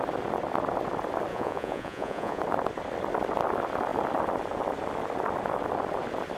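A steady rushing noise of wind and choppy water, with a fine crackle throughout and no clear engine tone.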